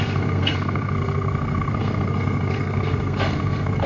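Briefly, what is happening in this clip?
Boat engine running steadily.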